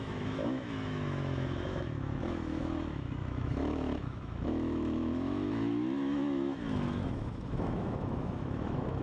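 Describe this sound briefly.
Dirt bike engine being ridden around a motocross track, its pitch climbing and dropping again and again as the throttle is opened and shut through the turns and straights. It is heard close up from a helmet-mounted camera.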